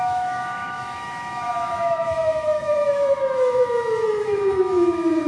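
Sirens sounding the iftar signal that ends the Ramadan fast at sunset. Several steady wailing tones sound together, then from about two seconds in one siren winds down, its pitch falling steadily, while the others keep their tone.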